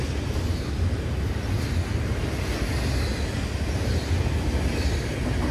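CN Z148 intermodal freight train rolling past, a steady low rumble of its wheels on the rails.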